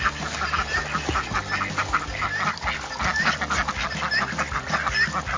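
A group of domestic ducks quacking and chattering, many short calls overlapping several times a second.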